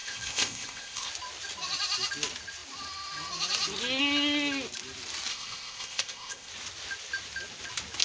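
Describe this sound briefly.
Goats bleating while feeding on leafy fodder: several short calls.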